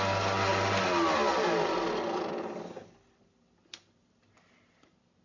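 Small benchtop table saw running, then switched off about half a second in and spinning down, its whine falling in pitch until the blade stops about two and a half seconds in. A single sharp click follows about a second later.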